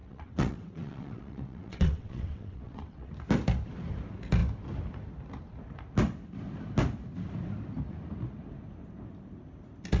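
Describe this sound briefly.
Aerial firework shells bursting with sharp bangs, over a dozen at irregular intervals, with a low rumble between them.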